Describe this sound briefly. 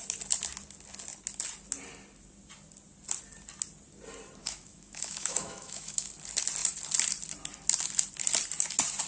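Plastic snack-wrapper of a packet of crispy wafers crinkling and crackling irregularly as it is slid, picked up and turned over in the hands.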